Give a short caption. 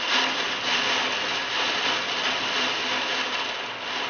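Torrential wind-driven rain pelting roof tiles.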